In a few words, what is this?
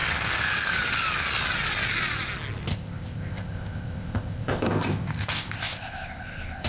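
toy truck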